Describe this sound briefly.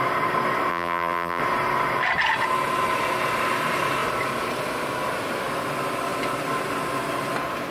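ProtoTRAK CNC mill running its spindle and end mill inside a small block Ford block's crankcase, in the program that notches the block for stroker crankshaft clearance. A steady whine made of several tones.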